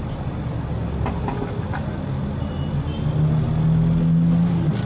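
A few light clicks from parts of a stripped-down HP LaserJet P2015 laser printer being handled during disassembly, over a steady low mechanical hum.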